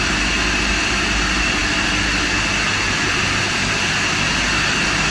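Water-cooled tube ice machine running in its first freezing cycle, its 15 HP Refcomp SP4L-180E piston compressor driving an R404a system: a steady mechanical hum under an even hiss, with a faint high whine.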